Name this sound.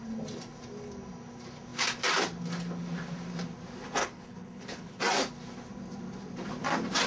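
tape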